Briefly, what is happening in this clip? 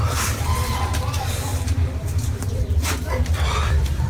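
Handling noise from a handheld phone being moved about over rock: a steady low rumble with a few scattered clicks and knocks.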